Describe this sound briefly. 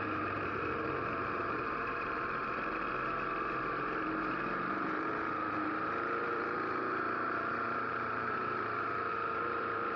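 Motorcycle engine running at low road speed on a climb, its pitch drifting slowly up and down with the throttle, under a steady high whine.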